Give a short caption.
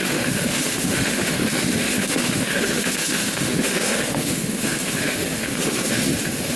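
A mountain bike ridden fast down a dirt singletrack: a steady rush of wind and knobby tyres on dirt, with frequent rattling clicks from the bike over bumps.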